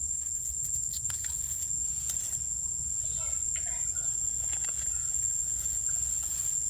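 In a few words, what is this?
animal calls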